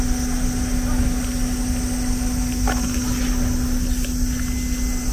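Steady high-pitched chorus of summer insects, with a constant low hum and a low rumble beneath it, and a faint tick about two and a half seconds in.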